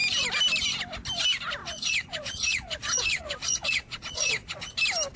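Grey francolin (teetar) giving its repeated fighting call, the call used to lure the birds for hunting: a fast run of harsh, high squawks, about two a second, mixed with lower falling notes.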